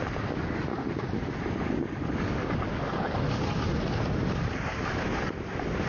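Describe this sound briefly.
Strong wind buffeting the microphone: a loud, rough rushing that gusts and drops back, with a few brief lulls.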